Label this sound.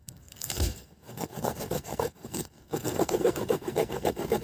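hand saw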